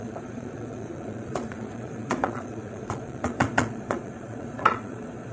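Wooden spoon tapping and knocking against the side of a stainless steel pot while stirring soup, about nine irregular sharp clicks over a steady low background hiss.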